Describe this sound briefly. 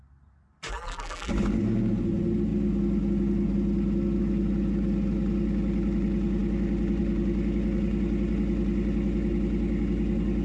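2009 Dodge Ram 1500's 5.7-litre Hemi V8 cold-started.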